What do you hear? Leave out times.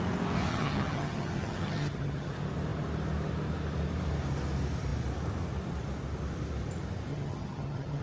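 City street traffic: a steady low hum of vehicle engines.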